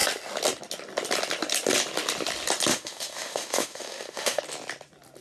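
Plastic blister packaging of a toy action figure crinkling and clicking as it is worked open by hand, a run of sharp crackles that dies away near the end.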